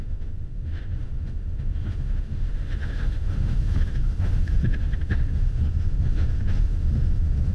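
Steady low rumble of road noise inside a moving coach bus, partly thinned by noise reduction.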